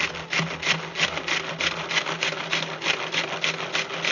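Hand pull-cord mini food chopper worked with quick repeated pulls, its blades whirring and rasping through mint leaves with yogurt, about four or five strokes a second.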